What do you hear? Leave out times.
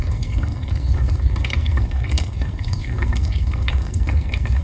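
Liquid dripping from a compost bin's green drain spout into a plastic tub that already holds liquid.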